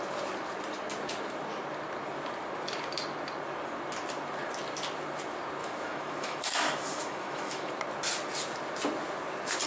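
Small clicks and plastic rustling from gloved hands handling blood-test supplies, with a sharp click about six and a half seconds in and a few more soft clicks after it, over a steady faint room hiss.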